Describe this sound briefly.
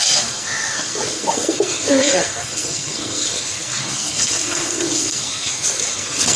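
A flock of pigeons cooing over and over while feeding, with short bursts of wing flapping now and then.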